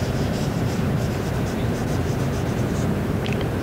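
Dry-erase marker writing on a whiteboard: a run of short, faint squeaky strokes, with a couple of sharper clicks near the end.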